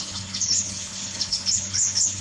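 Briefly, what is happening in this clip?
Livestock bleating repeatedly, a dozen or so wavering calls spread across the stretch. Dense short, high chirps of small birds and a steady low hum run beneath.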